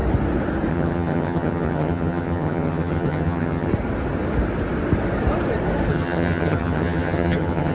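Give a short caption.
Busy city street ambience: steady traffic noise and passers-by talking.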